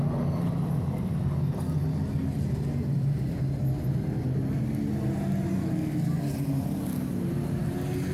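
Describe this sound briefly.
A pack of short-track race trucks running around the oval, a loud massed engine sound.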